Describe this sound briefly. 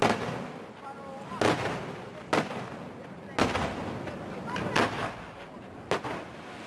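Fireworks display.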